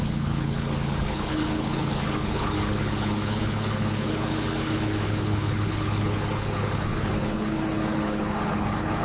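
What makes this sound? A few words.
lawn mower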